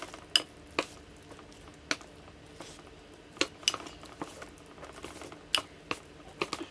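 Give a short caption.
Chopsticks stirring sauced instant noodles in a small food container.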